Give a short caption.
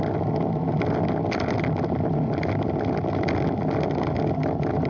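Steady wind and road rumble on the microphone of a camera riding on a moving bicycle, with a few faint clicks or rattles.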